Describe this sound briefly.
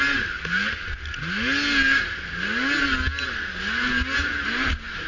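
Racing snowmobile engine revved hard again and again.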